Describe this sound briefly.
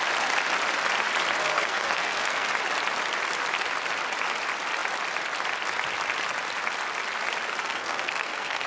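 Large concert-hall audience applauding steadily, a long ovation that gradually eases off in loudness.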